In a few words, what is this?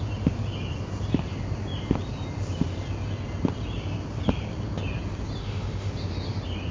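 ambience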